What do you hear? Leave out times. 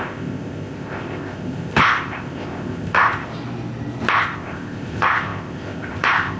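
Knife slicing a banana on a plastic cutting board, with a sharp knock each time the blade meets the board.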